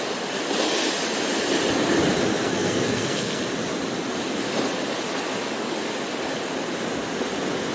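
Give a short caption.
Sea surf breaking and washing over rocks, a steady rush of water that swells and eases.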